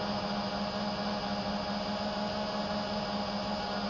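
FPV racing drone's electric motors and propellers running at steady throttle, a constant motor hum with a higher whine over hiss.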